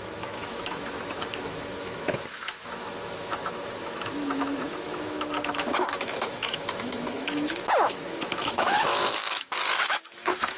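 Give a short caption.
Metal tools and outboard engine parts clinking and clattering.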